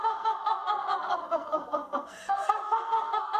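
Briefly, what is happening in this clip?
A woman's deliberate laughter-yoga laugh, vocalized on an open 'O' with her chin raised while she taps her diaphragm. Five long, rapidly pulsing laughs with short breaths between them, each sliding slightly down in pitch.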